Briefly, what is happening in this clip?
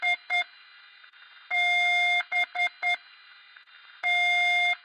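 Computer speaker beeping in a repeating pattern.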